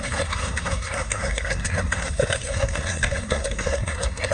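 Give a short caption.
Water poured in a thin stream into a plastic blender jar, splashing onto sliced guava.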